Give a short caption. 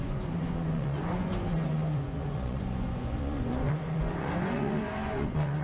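Audi RS3 LMS race car's turbocharged two-litre four-cylinder engine heard from inside the cabin, driven hard on track: its pitch climbs under acceleration and drops sharply at each gear change, several times over.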